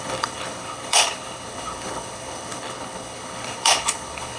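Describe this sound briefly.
Hobby knife blade chopping through a thin styrene strip onto a board, one sharp click per cut.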